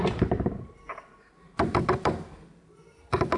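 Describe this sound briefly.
Sharp taps.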